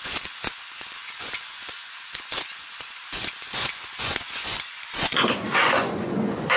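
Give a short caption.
Irregular sharp clicks, taps and small rattles of metal parts and hand tools being handled against the wooden frame of a CNC router under assembly.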